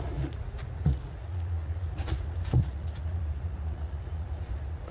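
Two dull knocks about a second and a half apart, with a few fainter taps, as a cardboard shipping tube and a rolled floor mat are handled and the tube is set down, over a steady low rumble.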